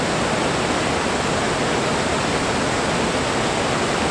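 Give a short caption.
Steady rushing of a waterfall pouring into a rocky pool, an even noise with no breaks.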